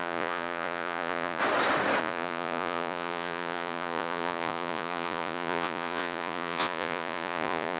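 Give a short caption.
Articulated tram passing close by, its steel wheels running on the street rails with light clicks.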